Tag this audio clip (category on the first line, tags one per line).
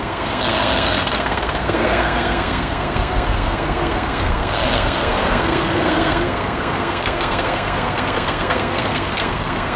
Soundscapes > Urban
traffic
residential
Field
recording
ambience
birds